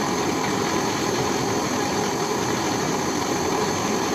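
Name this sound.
gas torch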